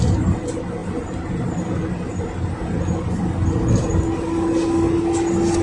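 Inside the cabin of a GAZelle Next minibus with a Cummins 2.8 engine, driving at speed: steady engine and road noise, with a whine that grows stronger about three and a half seconds in and occasional light clicks and rattles.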